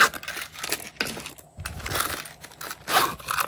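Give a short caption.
Zippers on small hard-shell zip cases being pulled open and shut, with scraping and handling noises of the cases in irregular bursts and pauses.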